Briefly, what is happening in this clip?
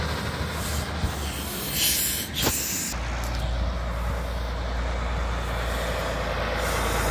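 Heavy diesel dump trucks driving past close by, the engine note swelling as each one nears, with air brakes hissing. The close truck runs a Detroit Diesel 8V92, a two-stroke V8.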